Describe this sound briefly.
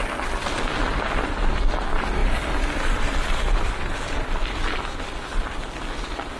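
Bicycle tyres rolling along the path, a steady grainy rolling noise with scattered small ticks, under gusting wind rumbling on the microphone.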